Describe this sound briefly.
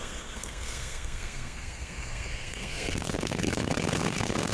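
Blue Star ground fountains, small category F1 youth fireworks: first a fuse and fountain hissing steadily.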